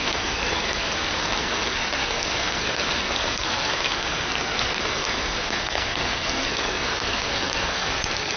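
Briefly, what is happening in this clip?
Steady rain falling on a lake's surface.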